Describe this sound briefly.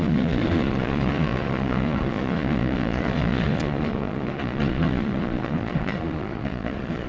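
E131-1000 series electric train pulling out.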